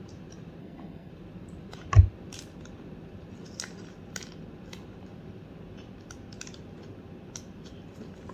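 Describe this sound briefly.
Scattered crinkles, clicks and taps of clear plastic being handled.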